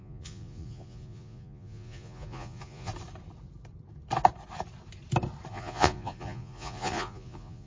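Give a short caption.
Handling noise: scattered sharp clicks, knocks and rustles as cardboard boxes and pocketknives are handled and set down on a tabletop. It comes in three bursts, with a low steady hum between.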